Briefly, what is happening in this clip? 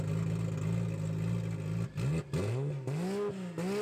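Heavily tuned Toyota Supra 2JZ inline-six engine running at a steady note, blipped up and down several times.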